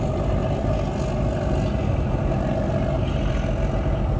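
Wooden fishing boat's inboard diesel engine running steadily just after being started, with its water pump also working.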